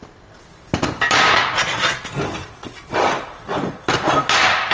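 Heavy steel plate being shifted and handled on a metal workbench: a series of clunks and scrapes, some with a brief metallic ring, beginning about a second in.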